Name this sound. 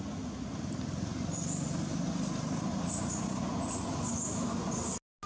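ambient noise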